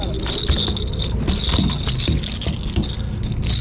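A striped bass flopping on a wet wooden dock, its body slapping the boards in a scattered series of knocks.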